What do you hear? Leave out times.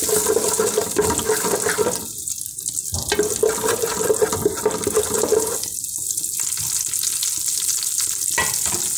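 Garlic frying in pork lard in a metal pot, sizzling steadily, while a utensil stirs it and now and then knocks against the pot.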